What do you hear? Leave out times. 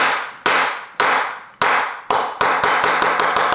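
Meat mallet pounding fennel seeds in a plastic zip-top bag on a wooden cutting board to crack them.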